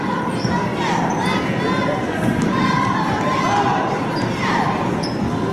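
Basketball being played on a hardwood gym floor: many short sneaker squeaks and a basketball bouncing, over the chatter of a crowd in the bleachers.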